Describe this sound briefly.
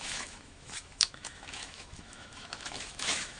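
Crinkling of a plastic zip-top bag and small chipboard and paper embellishments being handled and sorted, with irregular light crackles and taps.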